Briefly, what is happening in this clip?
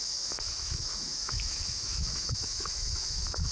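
Steady high insect chorus, with scattered faint thuds and clicks of water buffalo hooves on dry ploughed soil.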